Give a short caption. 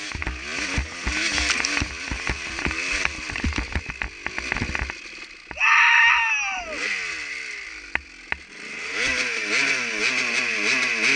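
Dirt bike engine revving up and down under load on a steep climb, with the bike jolting over bumps.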